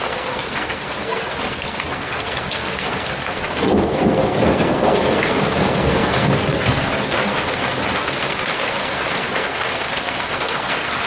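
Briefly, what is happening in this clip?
Steady rain falling throughout.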